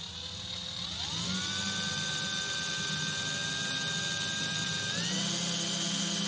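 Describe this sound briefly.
Prescott cordless drill boring a hole through a PVC pipe end cap.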